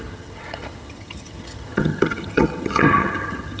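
Hands knocking a wooden piece and a hot glue gun against a plastic mold box and the table while the piece is pressed into the mold. There are four short, sharp knocks in the second half, and the one near the end is the loudest.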